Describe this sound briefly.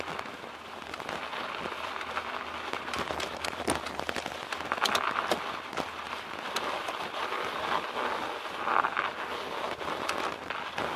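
Bicycle tyres crunching over packed snow.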